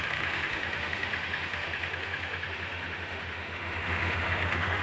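Massey Ferguson 7250 tractor's diesel engine running steadily under load, driving a PTO-powered thresher whose drum and blower add a steady whirring. It grows louder about four seconds in.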